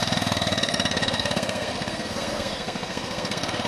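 Small motorcycle engine running close by with a rapid, even putter as the bike moves slowly past. It grows slightly quieter over the few seconds.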